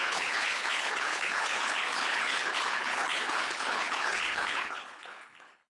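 An audience applauding steadily, easing off slightly before it cuts off suddenly near the end.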